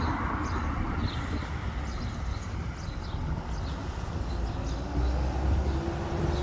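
Steady low outdoor rumble, with an engine note that rises slightly in pitch and grows louder over the last two seconds as it approaches.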